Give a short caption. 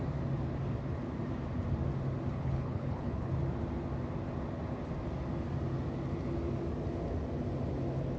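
Rubber-tyred Montreal Metro train running at speed through a tunnel, heard from inside the car: a steady rumble with a low hum.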